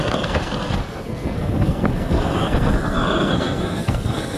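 Wind buffeting the microphone in a heavy, uneven low rumble, with a few light clicks.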